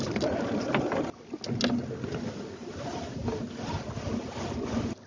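Wind and water noise aboard a Wayfarer sailing dinghy, with a few clicks and rustles as lines are handled to rig the spinnaker.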